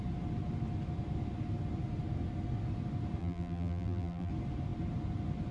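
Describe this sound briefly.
Boeing 777 cabin noise in flight: a steady, loud low rumble of the engines and airflow with a thin steady hum.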